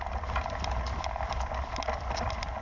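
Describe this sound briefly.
Bicycle rolling over bumpy grass and dirt trail: constant rattling clatter of the bike over the rough ground, with a low rumble underneath.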